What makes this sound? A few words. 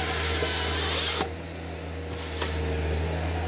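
grapple saw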